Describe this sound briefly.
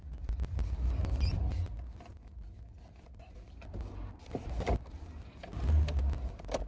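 Hard plastic car interior trim being handled and clipped into place: scrapes, clicks and knocks of the centre console pieces.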